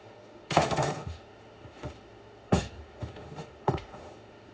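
Kitchen knife cutting through a kabocha squash and knocking on a wooden cutting board: three sharp knocks, the first and loudest with a short crunching tail.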